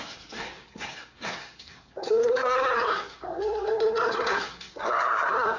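Small fluffy dog at a glass door giving three drawn-out whining cries of about a second each, starting a little over one and a half seconds in, with a fourth rising cry beginning at the very end. Before them come a few quick taps of its paws on the glass.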